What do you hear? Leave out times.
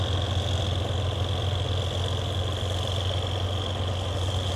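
GEK-class diesel-electric locomotive hauling a passenger train away from the station.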